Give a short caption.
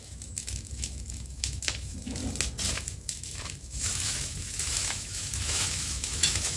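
Dry grass and leaves crackling faintly, with scattered sharp crackles.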